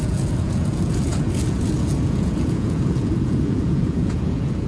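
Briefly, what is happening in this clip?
Steady low rumble of a Skymark Boeing 737-800's jet engines and rushing air, heard from inside the passenger cabin in flight.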